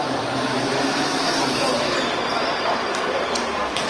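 A football being kicked on a hard outdoor court, a few sharp thuds near the end, over players' voices and steady background noise.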